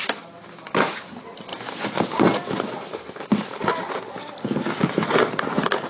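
Boxes and packaging being handled and set down on a table: rustling with irregular knocks, the loudest thump about two seconds in.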